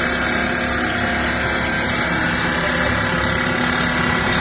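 Water-cooled diamond blade of a WLCNC-500 CNC bridge saw cutting steadily through a stone slab, with a constant whine over an even cutting noise.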